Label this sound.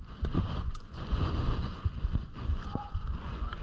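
wind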